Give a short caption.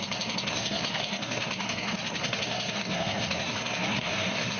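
Tractor engine running at a steady speed, driving a homemade tractor-mounted brush cutter that is mowing grass. The sound is a constant, unchanging engine note with a wide whirring noise over it.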